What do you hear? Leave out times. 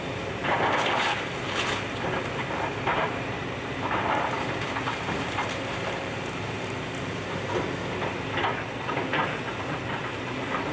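Excavator diesel engine running steadily while its thumb bucket breaks apart and drags house debris.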